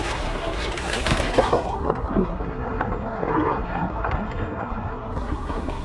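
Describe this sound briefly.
Surfski moving through choppy open sea: water rushing and splashing along the hull and paddle blades dipping into the water stroke after stroke, with wind buffeting the microphone.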